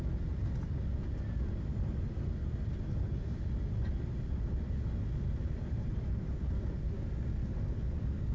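Steady low rumble heard inside a TGV Atlantique high-speed train carriage running at speed.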